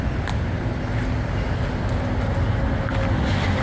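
Steady low outdoor background rumble with a faint hum running under it and a couple of small clicks.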